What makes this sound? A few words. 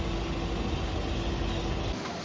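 wildfire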